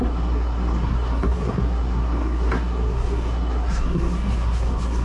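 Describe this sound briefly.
Steady hum of a NuWave PIC Gold portable induction cooktop running on its sear setting, with a few light knocks and taps as a plastic jar is handled over a plastic bowl while flour is poured.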